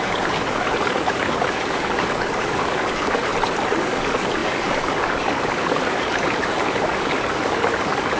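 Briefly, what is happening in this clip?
A shallow stream running over rocks.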